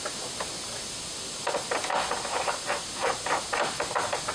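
Hand screwdriver turning M6 screws through a metal mounting bracket on the back of a flat-screen TV: a run of small, irregular metal clicks and ticks, several a second, starting about one and a half seconds in.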